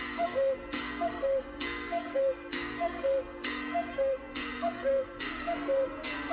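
A clock-like tick-tock: a higher tick and a lower tock repeating a little faster than once a second, each pair over a ringing chime that restarts with it.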